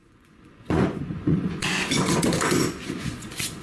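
A series of sharp knocks and clicks starting about a second in, the loudest two just under a second apart, then lighter handling noises. This is a cordless drill being set down on a perforated MDF workbench and a screwed-together MDF block and its clamp being handled.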